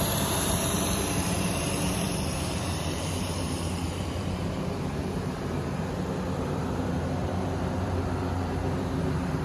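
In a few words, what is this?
combine engine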